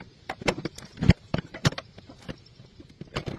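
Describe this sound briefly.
Irregular sharp knocks and metal clanks as a John Deere X304 lawn tractor's mower deck is pushed into place and fitted, with footsteps on gravel.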